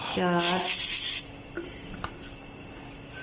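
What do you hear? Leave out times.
A metal spoon clinks lightly a few times against a steel pan and sugar container as sugar is spooned into hot milk.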